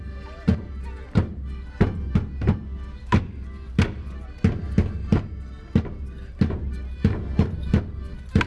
St. Osyth Bosing Day Morris Dancers